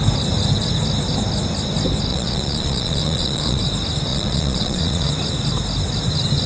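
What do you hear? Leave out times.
Night insects, crickets trilling steadily in dense pulsing chirps.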